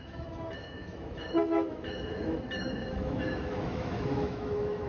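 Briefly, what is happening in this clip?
Amtrak Acela Express trainset sounding its multi-tone horn, a short blast, a longer blast and a brief toot.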